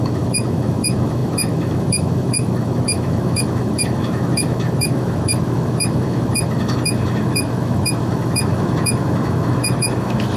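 Handheld EMF meter beeping quietly in short, even high-pitched pips, about three a second: its alarm going off at a high field reading. A faint steady low hum lies underneath.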